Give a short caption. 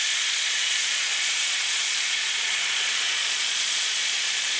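Rolls-Royce Avon turbojets of two English Electric Lightning F6 jets idling on the ground: a loud, steady high-pitched whine over a hiss.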